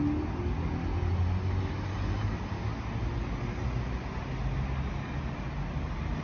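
Steady low rumble of vehicles with a low droning hum.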